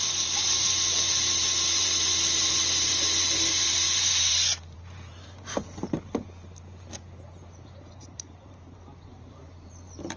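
Handheld power drill boring a pilot hole into the middle bar of a boat's windscreen frame. It runs steadily for about five seconds and then stops suddenly, followed by a few light knocks.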